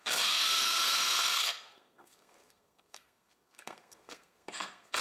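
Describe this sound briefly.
Makita cordless power tool with a socket spinning out camshaft bearing cap bolts on a Toyota 2ZZ-GE cylinder head.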